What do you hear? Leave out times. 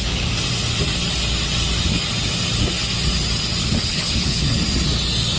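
Pipe laser cutting machine cutting a steel pipe: a steady loud hiss over a low machine hum.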